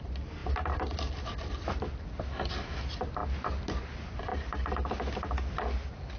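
A knife scraping and tapping on a wooden cutting board while a small raw fish is filleted, in irregular short clicks and rubs. A steady low rumble runs underneath.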